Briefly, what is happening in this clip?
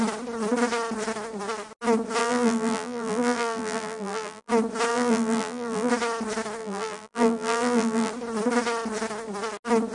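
A steady insect-like buzzing drone from a looped added sound track.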